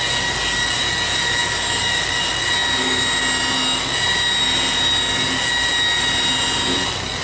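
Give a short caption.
Electric rotary buffer running with a high-pitched motor whine as its pad works polishing compound over bare aluminum, the first compounding pass with coarse compound.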